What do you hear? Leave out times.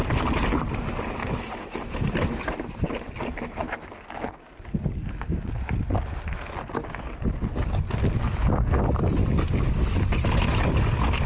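Giant Stance 29 2 mountain bike rattling and clattering over rocky trail, with strong wind buffeting on the camera microphone.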